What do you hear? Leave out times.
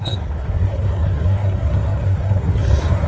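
1947 Earthmaster tractor's engine idling steadily, an even low-pitched engine note, with the tractor about to pull away.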